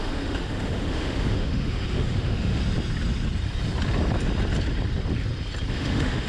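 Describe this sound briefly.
Mountain bike descending a gravel and dirt trail at speed: steady wind buffeting on the microphone over tyres rolling on loose gravel, with the bike's chain and frame rattling and knocking over bumps.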